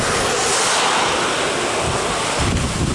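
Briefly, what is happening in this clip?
Wind buffeting the microphone from a moving vehicle on a wet road in the rain, a steady low rumble under a noisy hiss.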